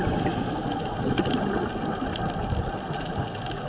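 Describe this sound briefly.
Underwater sound on a scuba dive: a diver's regulator breathing, with exhaled bubbles burbling.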